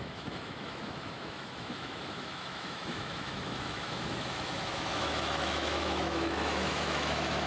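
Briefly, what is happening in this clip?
John Deere 6170R tractor's six-cylinder diesel engine pulling a five-furrow plough at low revs, about 1500 rpm, with soil being turned.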